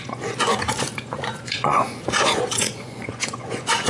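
A person chewing a mouthful of canned green beans: irregular short chewing and biting sounds with small mouth clicks.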